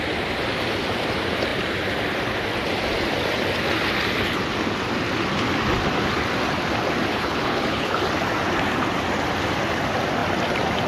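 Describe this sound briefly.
Glacial meltwater creek rushing steadily over a shallow bed of rocks and gravel.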